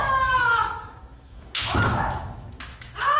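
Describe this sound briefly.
Kendo sparring.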